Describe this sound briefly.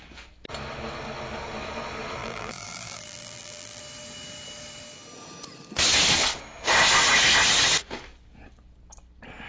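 Scattered light clicks and rubbing as a cast aluminium cylinder block is handled in a milling-machine vise.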